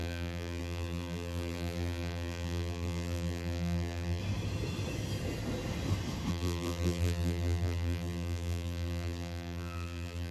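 Double-stack intermodal freight train's well cars rolling past, a steady rumble and clatter of steel wheels on the rails, a little louder about seven seconds in.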